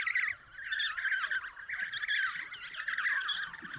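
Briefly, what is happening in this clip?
A colony of African penguins calling: many short calls overlapping without a break.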